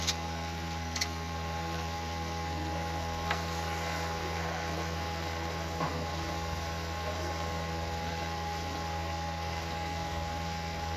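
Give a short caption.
Steady electric hum of a portable milking machine's vacuum pump running, with a few scattered clicks and knocks.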